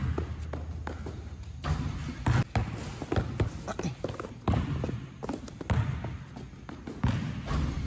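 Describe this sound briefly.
Basketball dribbled hard and fast on a plastic tile court floor: a quick, irregular run of bounces.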